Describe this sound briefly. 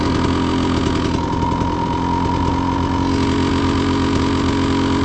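Dirt bike engine idling steadily.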